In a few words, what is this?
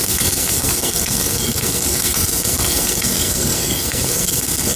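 frying food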